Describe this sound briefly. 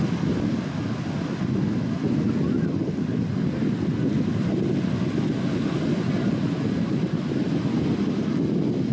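Wind buffeting the microphone over small waves breaking on a beach.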